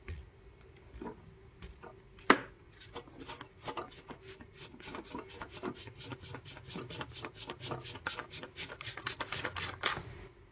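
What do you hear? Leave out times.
Threaded bottom of a metal oil catch can being unscrewed by hand.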